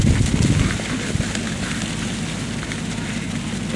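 Wind buffeting the microphone: a low rumble with faint crackle, with a louder gust in the first second.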